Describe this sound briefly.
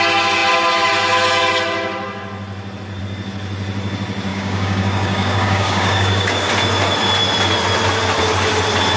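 A Canadian National diesel freight locomotive sounds two horn blasts and rumbles past.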